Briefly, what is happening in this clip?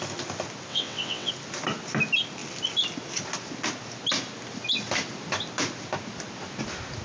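Week-old Brahma chicks peeping softly, short high chirps scattered throughout, with frequent sharp taps and rustles from the chicks pecking and scratching in grass-clipping bedding.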